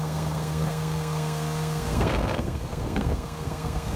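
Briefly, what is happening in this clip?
Small motorboat under way, its engine running with a steady hum. Wind buffets the microphone, and several brief rushing surges rise over it.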